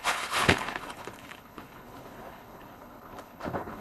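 Plastic wrapping crinkling and rustling as it is crumpled in the hand, dying away after about a second; a few light knocks near the end as the box is handled.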